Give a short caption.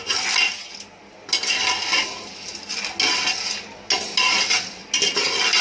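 A steel slotted spoon scraping and stirring popcorn kernels around the bottom of an aluminium pressure cooker, with the kernels rattling against the metal.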